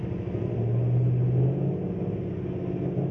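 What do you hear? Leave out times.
Diesel pickup truck's engine pulling a weight-transfer sled.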